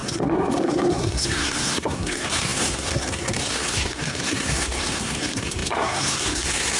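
Silicone spatula stirring and scraping peanuts in a saucepan of caramelizing sugar, with light sizzling and the clink of utensils and pans.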